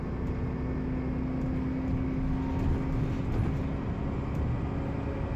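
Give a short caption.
Transbus Trident 2 double-decker bus driving along, heard from inside on the upper deck: a steady engine and drivetrain hum over road rumble.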